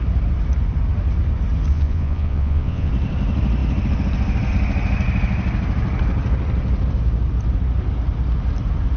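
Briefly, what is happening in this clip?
Steady low rumble of idling diesel semi-truck engines, with a murmur of voices.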